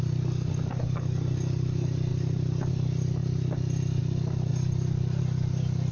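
Motorcycle engine of a Philippine tricycle running at a steady pace, heard from inside the passenger sidecar, with a few light rattles about one, two and a half and three and a half seconds in.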